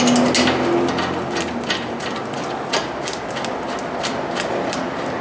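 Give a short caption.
Brake caliper bolts being fitted and threaded into a car's front caliper by hand: light, irregular metallic clicks and small rattles of metal parts being handled.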